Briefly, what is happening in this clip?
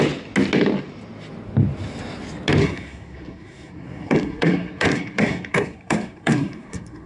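Hammer driving nails into plywood formwork sheets for a concrete slab roof.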